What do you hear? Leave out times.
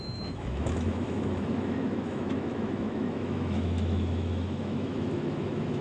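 Hino 500 truck's diesel engine running, heard from inside the cab on a rough dirt road, with scattered knocks and rattles from the cab over bumps.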